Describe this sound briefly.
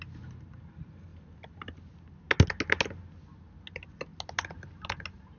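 Computer keyboard typing in short bursts of keystrokes.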